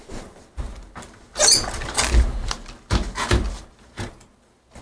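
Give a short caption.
Hands opening a shrink-wrapped cardboard trading-card box: plastic wrap crinkling and tearing, with knocks of the cardboard box and lid on the table, coming in scattered bursts with two short pauses.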